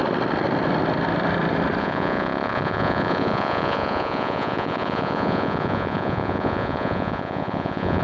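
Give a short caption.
Trial motorcycle engine running as the bike rides along a rough dirt track, heard from the rider's own bike, with clattering over the rough ground.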